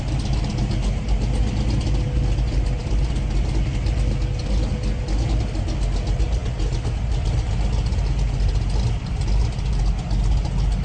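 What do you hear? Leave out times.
A car engine idling steadily at an even pitch.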